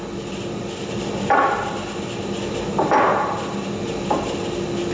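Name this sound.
wooden boards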